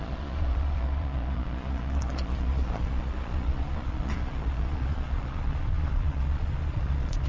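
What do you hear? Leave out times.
Wind buffeting the microphone over a steady low hum from an idling engine.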